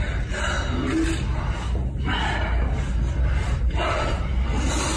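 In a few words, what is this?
breathing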